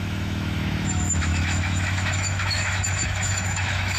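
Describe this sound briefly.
Bulldozer's diesel engine running under load, with a steady high whine and a busy clatter of knocks from the machine working the dirt.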